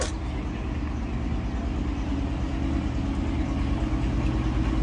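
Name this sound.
vehicle engine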